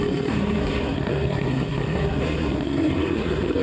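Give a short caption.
Dirt bike engine running under way on a trail, heard close up from the rider's chest mount. Its pitch rises and falls over and over with the throttle.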